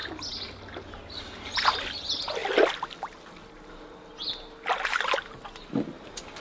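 Bare feet wading through shallow water over rocks, each step a short splash or swish, about five of them spaced a second or so apart.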